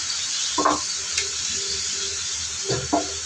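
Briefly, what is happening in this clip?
Wooden spatula stirring vermicelli and vegetables in a frying pan, with a few short scrapes against the pan over a steady sizzle from the just-added water.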